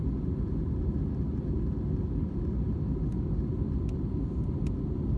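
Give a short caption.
Airliner cabin noise in flight: a loud, steady, deep rumble of engines and rushing air, with a faint even hum over it.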